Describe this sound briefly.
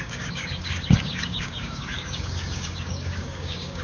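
Ducks quacking.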